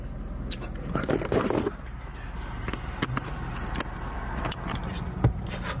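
Steady low engine hum inside a Jeep's cabin, with scattered clicks, scrapes and knocks from the camera being handled and moved. There is a short burst of voice about a second in.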